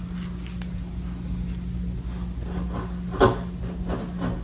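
White paint marker tip dabbing and stroking on a paper sticker label: soft, short scratchy strokes, with one louder tap about three and a half seconds in, over a steady low hum.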